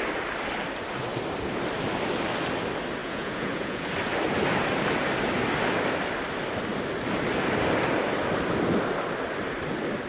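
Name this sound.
surf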